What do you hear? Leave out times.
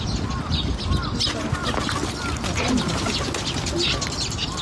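Birds chirping, many short high chirps scattered irregularly over a low steady background rumble.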